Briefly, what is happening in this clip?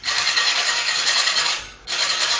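Small geared motors in a homemade toy robot whirring as its arm swings, in runs.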